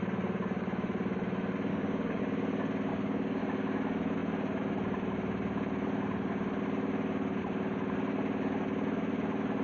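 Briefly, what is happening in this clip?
Air compressor running steadily, with the air hiss of a gravity-feed spray gun spraying primer.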